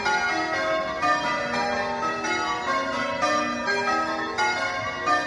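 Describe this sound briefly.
A ring of eight church bells being change-rung: a continuous, even stream of strikes in shifting order, falling in repeated runs from the highest bell to the lowest. The back six are Warner bells of 1913, restored by Whitechapel, and the two trebles are new.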